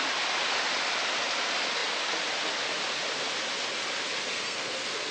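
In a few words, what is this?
stream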